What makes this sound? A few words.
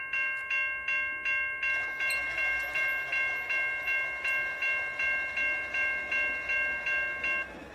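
crossing bell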